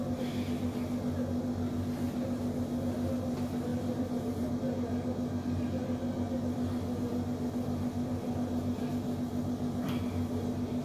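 A steady low hum, with faint rubbing as a cloth wipes a whiteboard clean.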